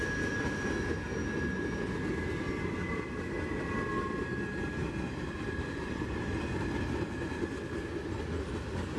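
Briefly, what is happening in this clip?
Freight train cars rolling past, steel wheels rumbling and clattering on the rails.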